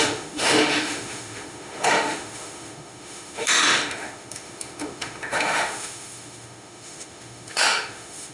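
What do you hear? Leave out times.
Antique safety razor blade sharpener's small metal case being handled on a steel workbench: irregular metallic clinks and knocks from the case, its hinged lid and its roller-and-gear mechanism, with quieter scraping between.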